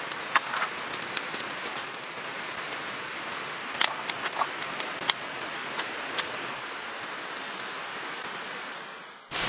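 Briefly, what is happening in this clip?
Steady rain falling, a continuous hiss with scattered sharp taps of drops. The level jumps up and down abruptly a few times.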